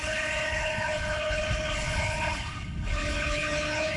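FT009 radio-controlled speedboat's electric motor whining steadily at speed; about two and a half seconds in the pitch drops as the throttle is let off, then it spins back up half a second later.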